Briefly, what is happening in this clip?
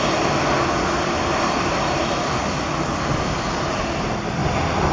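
Boeing 737-800's CFM56-7B jet engines running at taxi power as the airliner taxis and turns on the runway.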